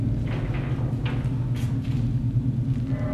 urban exploring in old Riga power station (binaural) Latvia